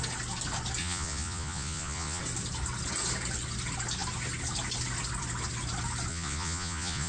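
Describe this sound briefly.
Water trickling and dripping through a vertical hydroponic grow tower as it recirculates, with a steady low hum under it.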